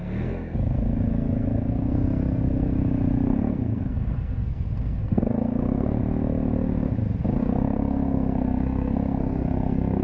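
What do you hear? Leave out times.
Four-wheeler ATV engines working under load, their note changing abruptly at a couple of points. In the later part the revs rise and fall again and again as the throttle is worked.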